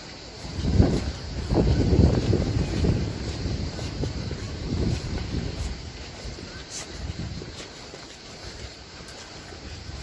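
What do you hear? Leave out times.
Wind buffeting the microphone in gusts.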